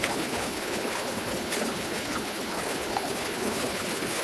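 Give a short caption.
Mountain stream rushing over rocks, with water running through a concrete channel.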